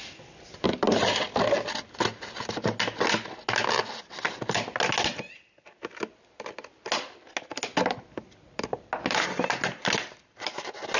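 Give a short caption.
Scissors cutting through thin plastic water bottles: irregular crackling snips and clicks of the plastic, with bottles knocked and handled.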